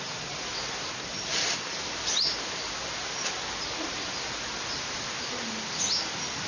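Outdoor ambience of small birds chirping over a steady background hiss, with two short falling chirps standing out, the louder one about two and a half seconds in. A brief rustle comes about one and a half seconds in.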